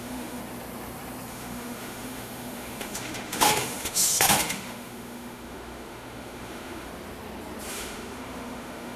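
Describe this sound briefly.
Automated Packaging H-100 semi-automatic bag sealer cycling bag after bag.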